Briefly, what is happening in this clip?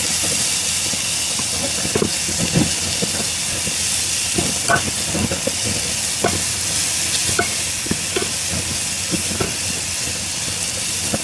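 Onions and mushrooms sizzling in a frying pan.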